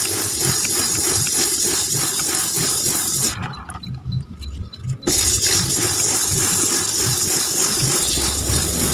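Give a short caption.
Wet 200-grit sandpaper scraping against the inside of an automatic scooter's spinning clutch bell.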